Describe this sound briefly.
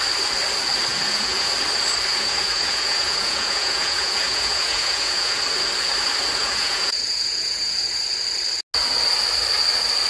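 Crickets trilling in one steady high continuous band over faint outdoor hiss.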